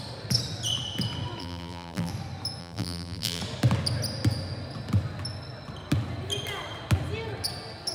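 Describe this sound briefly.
A basketball bouncing on a hardwood gym court during play, with many sharp knocks amid indistinct players' and onlookers' voices, all echoing in the large hall.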